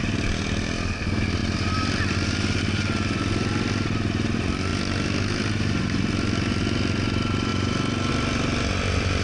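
Motorcycle engines running steadily at low speed: the following dirt bike and a child's TR50F mini moto riding slowly along together. A thin high whine comes in about one and a half seconds in and holds.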